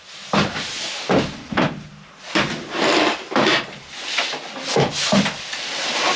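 Wooden knocks and clatter as a ladder-style roost of poplar boards is handled and set in place against the coop's board walls: about a dozen irregular knocks with scraping between them.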